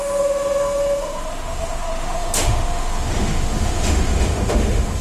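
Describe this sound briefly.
Keihan 9000 series train's passenger doors closing.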